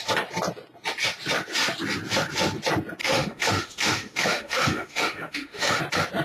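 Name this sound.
scraping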